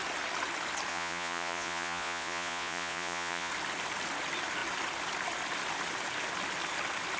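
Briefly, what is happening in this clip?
Steady rush of running water, flowing through a rocky moat.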